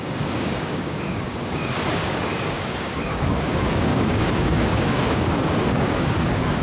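Sea surf and wind, fading in and growing steadily louder, with a few faint short chirps in the first half.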